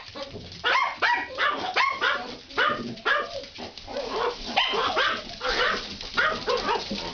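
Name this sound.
dog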